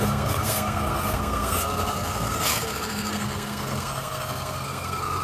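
Axial SCX24 micro crawler's tiny electric motor and gears whining as it crawls over rocks: a steady high buzz that wavers slightly with throttle, with a few sharp clicks, the loudest about two and a half seconds in.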